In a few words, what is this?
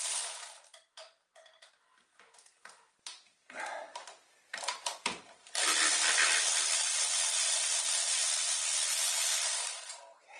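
power ratchet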